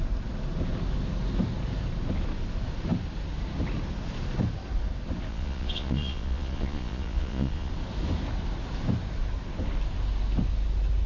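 Inside a car in heavy rain: a steady low cabin rumble of rain and slow traffic, with the windscreen wipers knocking at the end of each sweep, about once every second and a half. A brief high double beep sounds about halfway through, and the rumble gets a little louder near the end.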